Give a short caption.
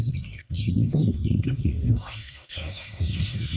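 Wind buffeting the phone's microphone in irregular gusts, with scattered bird chirps.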